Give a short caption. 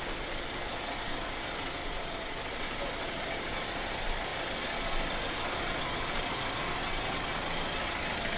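A motor vehicle's engine running, a steady low rumble with a faint hum.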